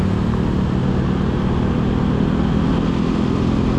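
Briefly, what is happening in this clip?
City road traffic heard from a moving motorbike: a dense, steady wash of engine and tyre noise.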